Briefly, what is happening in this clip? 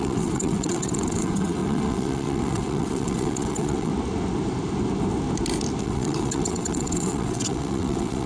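Steady rumble of city street traffic, with a few short hisses of aerosol spray paint and light metallic clicks from the spray cans being handled.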